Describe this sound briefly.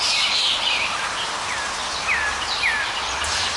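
A flock of rainbow lorikeets calling in a rapid run of short, harsh chatter over a steady background hiss.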